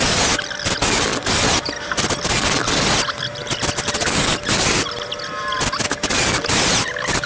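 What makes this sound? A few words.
cordless drill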